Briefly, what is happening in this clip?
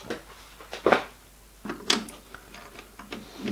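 A series of sharp knocks and clicks from metal tools being handled at a metal lathe with a four-jaw chuck.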